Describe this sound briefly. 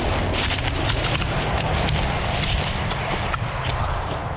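Footsteps crunching and rustling through dry, flattened reeds and grass, a dense irregular crackle, over a steady low rumble.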